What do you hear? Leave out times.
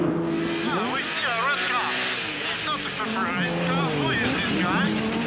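Race car engines revving up and down over and over as the cars slide sideways on a snow and ice track.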